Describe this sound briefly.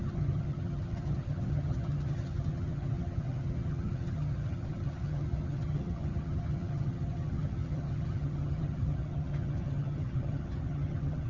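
A city bus in motion heard from inside, its engine and road noise making a steady low rumble.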